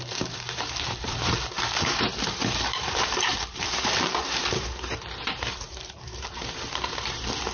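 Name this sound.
bubble wrap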